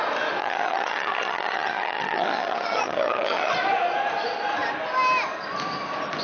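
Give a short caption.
A basketball bouncing on a hardwood gym floor during live play, under the steady shouting and chatter of players, benches and spectators in a large gym.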